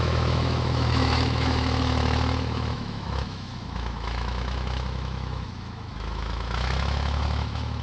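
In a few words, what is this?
tractor engine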